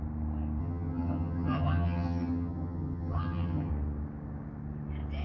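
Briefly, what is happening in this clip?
A handler's short shouted calls to a dog running an agility course, scattered through the run over a steady low rumble.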